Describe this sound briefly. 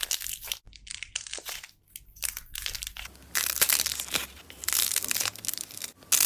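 Hands squeezing, pressing and kneading slime, making a run of short sticky clicks and pops.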